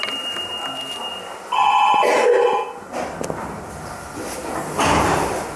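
An electric signal bell rings for about a second over a faint steady high whine, then a short noisy clunk follows near the end; in a funicular car standing at its station, this is the warning signal before departure.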